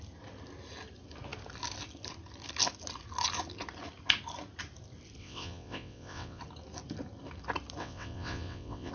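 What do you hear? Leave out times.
Chewing and biting into whole roast chicken, its crisp skin crunching in irregular sharp crackles throughout.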